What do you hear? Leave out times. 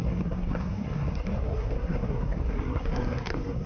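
Steady rumble of riding noise and wind on a GoPro mounted on a moving mountain bike, with frequent short knocks and rattles as the bike runs over rough trail.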